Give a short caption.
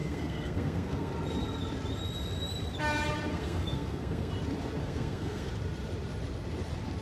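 Indian Railways passenger coaches rolling past close by: a steady rumble of wheels on the rails.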